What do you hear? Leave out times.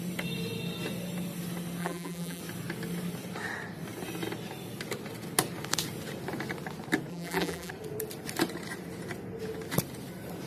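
Plastic wire-harness connectors and wires being handled and pushed onto a refrigerator's control circuit board.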